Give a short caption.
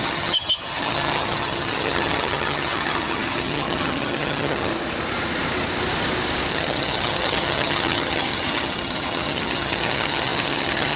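Tractor engines running as a line of tractors drives past one after another, the engine sound steady throughout.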